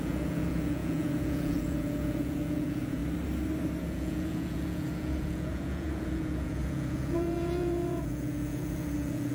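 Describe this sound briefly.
Hydraulic excavator's diesel engine running steadily under working load.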